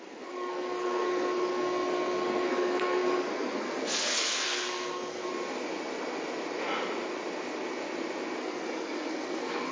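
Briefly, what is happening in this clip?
Steady machinery din of an offshore drilling rig's drill floor during slow drilling, with a steady whine that comes and goes.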